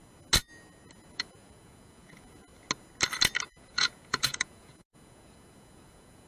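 Brocock Sniper HR .177 air rifle firing once with a single sharp crack under half a second in, followed by a fainter click. From about two and a half seconds in comes a quick run of metallic clicks as the rifle is cocked and the next pellet loaded.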